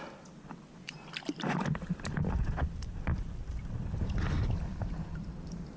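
Shallow pond water splashing and sloshing as a hand and a freshly caught snakehead move in it, with a few sharp clicks and knocks of handling near the start. It settles down near the end.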